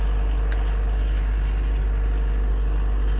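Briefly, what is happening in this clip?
Steady, unchanging mechanical drone with a heavy low rumble and a faint steady tone above it, like a motor running at constant speed.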